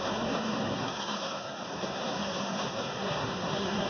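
Wet concrete churning and tumbling inside a concrete mixer truck's rotating drum, a steady rushing noise, with a low engine hum from the truck underneath.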